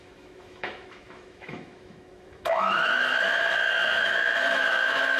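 Electric hand mixer switched on about halfway through, its motor then running with a steady whine as the beaters turn in a bowl of cupcake batter.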